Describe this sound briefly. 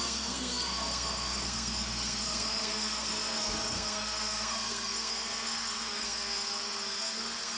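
Hubsan X4 H502E mini quadcopter hovering and manoeuvring, its four motors and propellers giving a steady high whine that wavers and bends in pitch as the motors adjust.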